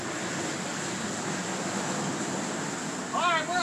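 Motorboat running steadily through a corrugated-metal culvert tunnel: a steady rush of engine and water noise. A brief voiced call comes near the end.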